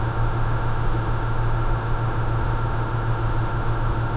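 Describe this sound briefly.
A steady low hum, buzzy with a stack of even overtones, holding unchanged throughout.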